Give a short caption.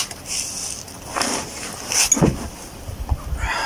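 A climber's forceful breaths and exhalations as he hauls through moves on an overhanging boulder.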